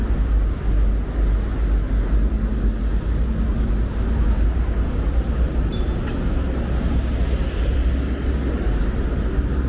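Busy city street traffic: a steady wash of road vehicle noise with a constant low rumble.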